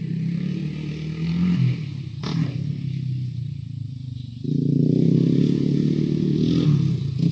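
Quad bike (ATV) engine running and revving, getting louder about four seconds in, with a sharp click about two seconds in.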